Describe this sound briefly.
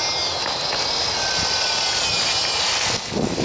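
RC model airplane's motor whining overhead.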